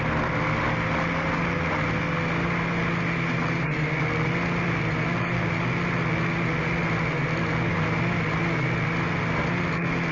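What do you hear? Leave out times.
Camera drone's electric motors and propellers whirring steadily in flight, heard from its onboard camera.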